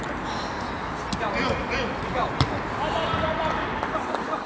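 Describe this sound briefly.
A football being kicked on an artificial-turf pitch: a few sharp thuds.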